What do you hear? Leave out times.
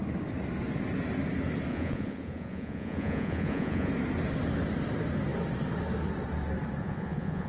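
KTX high-speed electric train passing over a concrete railway bridge: a steady rushing rumble of wheels and air.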